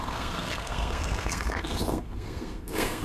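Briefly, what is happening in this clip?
People biting and chewing juicy watermelon flesh straight off the slices without using their hands.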